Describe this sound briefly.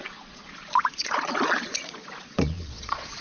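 Canoe paddle strokes on a slow creek.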